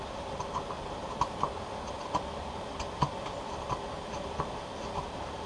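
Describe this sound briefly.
Spoon gouge cutting shavings from the inside of a burl kuksa cup, taking down a high spot.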